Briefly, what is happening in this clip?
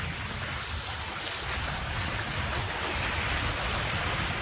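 Wind buffeting the microphone on a small trailer-sailer yacht under sail in a fresh breeze, with the rush and splash of water along the hull as it works through a choppy sea.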